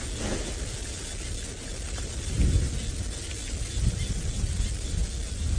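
Wind buffeting an outdoor microphone: a gusty low rumble with a faint hiss.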